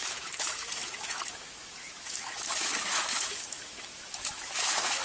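Water splashing in irregular bursts as a cast net holding fish is lifted and shaken in shallow pond water.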